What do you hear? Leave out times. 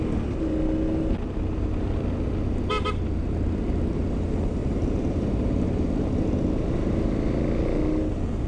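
Motorcycle engine running under way with heavy wind and road rumble on an onboard camera, the engine note rising and falling gently with the throttle.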